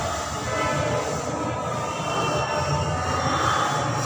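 Felt chalkboard duster rubbing across a blackboard, over a steady background rumble.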